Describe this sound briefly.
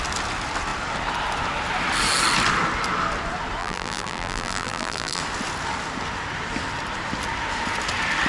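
Outdoor city street ambience.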